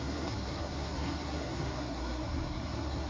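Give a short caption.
Porsche Boxster's flat-six engine running steadily at idle.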